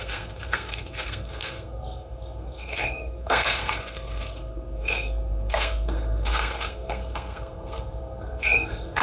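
Metal spoon scraping and clinking against a ceramic dish as crushed ice is scooped out and dropped into a drinking glass: an irregular run of taps and scrapes, loudest in a cluster near the end.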